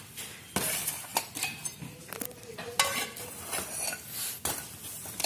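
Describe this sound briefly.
Pieces of a broken frosted-glass lamp shade clinking and scraping together as they are handled, with irregular rustling of cardboard and plastic wrapping.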